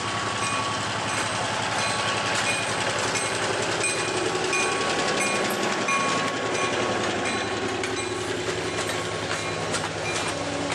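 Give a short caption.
An EMD SW1200 diesel switcher locomotive's engine working as it pulls a short freight train toward and past the listener, growing steadily louder.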